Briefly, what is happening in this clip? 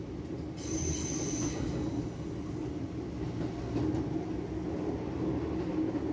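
Running noise of a Fujikyu Railway electric train heard from inside the car: a steady rumble of wheels on rail, with short high wheel squeals.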